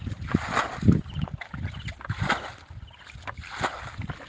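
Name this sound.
water splashing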